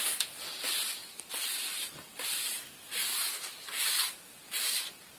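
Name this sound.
sponge on paper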